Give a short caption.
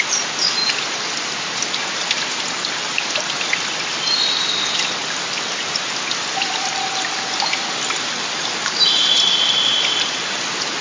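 Steady wash of water, rain and running water.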